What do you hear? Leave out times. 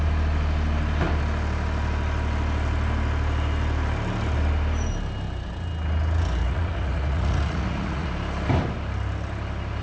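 VST Shakti Viraj 9054 DI tractor's diesel engine running steadily.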